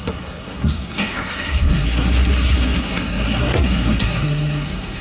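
Motor vehicle engine running low and steady, growing louder about two seconds in. There are two sharp knocks, one about a second in and a louder one near four seconds in.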